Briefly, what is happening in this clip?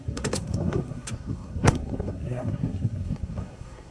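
A pickup truck's door being handled: a series of sharp clicks and knocks.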